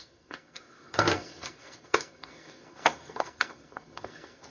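The hard plastic housing of a toy being pried and pulled apart by hand, its snap-fit clips giving way in a series of sharp, irregular clicks and cracks. A loud crack comes right at the start, with a cluster about a second in.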